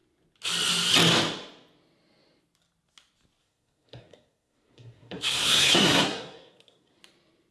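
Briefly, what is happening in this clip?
A yellow DeWalt cordless impact driver drives wood screws through a steel ball bearing door hinge into a wooden door frame.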